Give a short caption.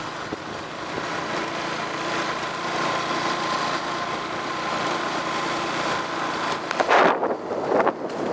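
Motor scooter engine running while riding, with wind rushing over the microphone.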